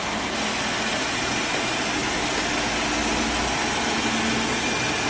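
2014 Chevrolet Traverse's 3.6-litre V6 idling steadily.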